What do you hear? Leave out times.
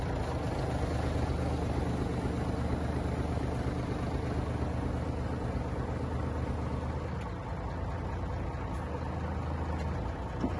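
Scania P94-260 truck's diesel engine running steadily at idle while its Palfinger PK13000 loader crane is worked.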